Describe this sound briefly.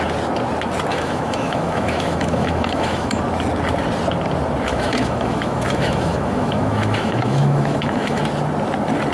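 Sewer inspection camera's push-rod cable being pulled back out of the line.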